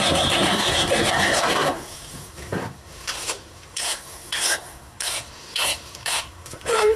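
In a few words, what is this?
file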